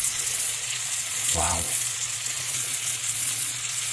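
Crappie fillets coated in cornmeal and flour sizzling steadily in hot frying oil.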